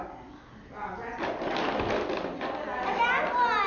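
Young children's voices while playing, without clear words, ending in high-pitched falling vocal sounds in the last second.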